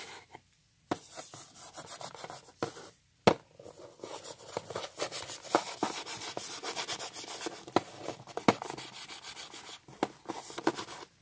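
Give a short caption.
A paper tissue wiping and rubbing over a toy table and small plastic toy figures, with scattered clicks and taps as the toys are knocked and set down.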